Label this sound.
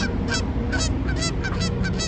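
goose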